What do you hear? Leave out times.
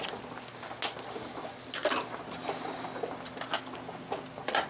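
Scattered light clicks and taps of a plastic cassette shell being handled and set in place on a drill press table.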